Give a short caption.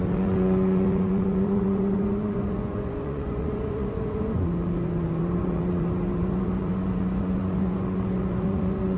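Car engine under hard acceleration, heard from inside a moving car.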